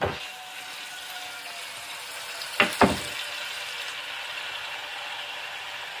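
Kitchen faucet running, tap water pouring steadily into an enamel saucepan held under it as it fills. A couple of clunks come near the start and louder ones about two and a half seconds in.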